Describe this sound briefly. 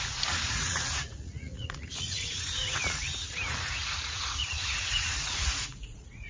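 Garden hose watering wand spraying water onto the soil of a potted plant.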